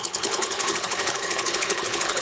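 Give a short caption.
Electric mixer running steadily, its beaters whipping raw eggs in a stainless steel bowl, with a fast, even rattle and a faint high whine.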